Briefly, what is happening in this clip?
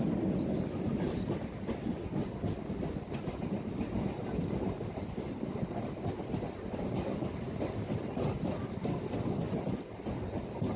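Electric multiple unit (EMU) local train running, heard from on board: a steady rumble with the wheels clicking over the rail joints.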